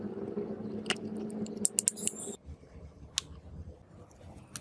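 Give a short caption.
Hands fitting a small plastic rocker switch into a panel hole and handling its wires: scattered small clicks and rustles over a low background hum.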